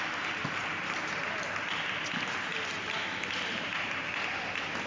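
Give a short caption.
Spectators applauding steadily between points of a table tennis match.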